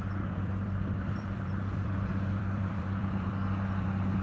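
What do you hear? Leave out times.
Komatsu crawler bulldozer's diesel engine running steadily with a low, even hum while the dozer works.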